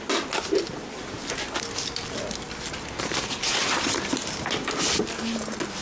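Handling sounds from kiss-lock bags being inspected: irregular light clicks and knocks from the metal clasp frames, with fabric rustling between them.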